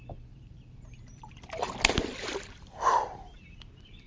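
Lake water splashing as a released largemouth bass kicks free of the hand at the surface: a burst of splashing about one and a half seconds in, then a shorter second splash.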